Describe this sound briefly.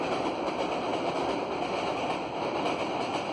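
Indian Railways passenger train running across a steel truss railway bridge.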